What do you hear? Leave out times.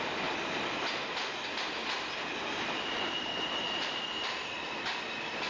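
R160A-1 subway train rolling along elevated steel track.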